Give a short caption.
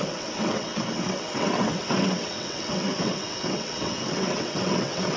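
Electric hand mixer running steadily with a high whine, its beaters whipping chantilly cream powder into cold milk in a bowl.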